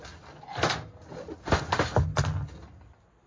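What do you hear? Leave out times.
Heavy metal motor parts, an armature and a steel housing, clunking and knocking as they are handled and set down on a wooden workbench.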